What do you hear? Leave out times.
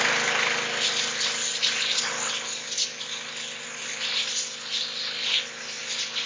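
Pressure washer jet blasting against a pumpkin: a steady, loud hiss of spraying water over the machine's constant hum.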